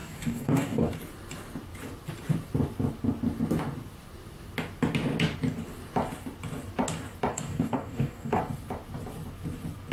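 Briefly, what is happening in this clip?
Irregular metallic clicks and knocks of a hole saw and its arbor being handled and fitted into a drill's keyed chuck, the chuck sleeve turned by hand; the drill is not running.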